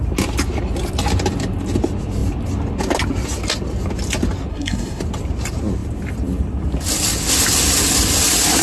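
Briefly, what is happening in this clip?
Someone eating Panda Express takeout in a car: scattered clicks and taps of a utensil and the food container, with chewing, over the car's low steady hum.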